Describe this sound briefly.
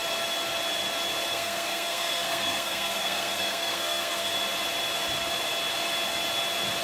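Electric hand mixer running steadily with a whine, its beaters whipping matcha, sugar and hot water into a thick dalgona foam.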